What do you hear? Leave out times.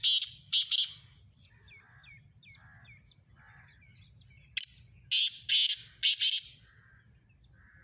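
Black francolin calling.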